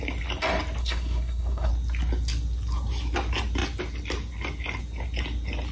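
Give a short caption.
Close-miked chewing and biting: a person eating pork adobo and rice by hand, with many short wet clicks and smacks of the mouth over a low steady hum.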